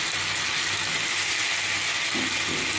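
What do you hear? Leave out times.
Banana slices frying in melted butter in a pan: a steady sizzle.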